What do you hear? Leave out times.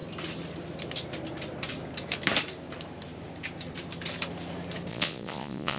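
Air rifles firing on a benchrest firing line: a handful of louder sharp cracks at irregular intervals among many lighter clicks, over a steady low hum.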